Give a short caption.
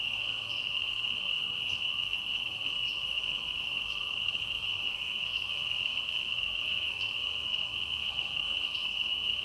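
A steady, unbroken high chorus of insects.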